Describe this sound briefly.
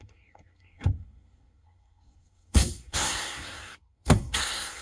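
Harbor Freight pneumatic air riveter setting pop rivets through thick marine carpet.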